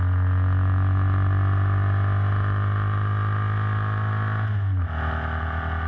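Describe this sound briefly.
Onboard sound of a Formula Vee's air-cooled Volkswagen flat-four running hard under load, its pitch climbing steadily.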